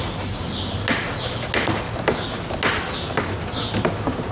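Sharp, irregular plastic clicks and taps from a gloved hand working the black screw-on filler cap of the rider's yellow plastic tank, about seven in all, the loudest about a second in and near three seconds. Faint high chirps sound in the background.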